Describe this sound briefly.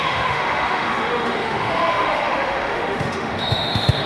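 Indoor volleyball play in a large, echoing sports hall: scattered sharp smacks of the ball being hit and short high sneaker squeaks on the court, over steady crowd chatter.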